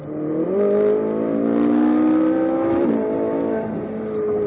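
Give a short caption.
Ferrari 458 Italia's 4.5-litre V8 accelerating hard through several quick upshifts, its pitch climbing and dropping back at each gear change.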